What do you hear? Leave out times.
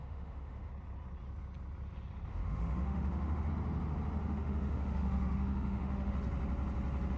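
Diesel engine of a Doosan wheeled excavator running steadily.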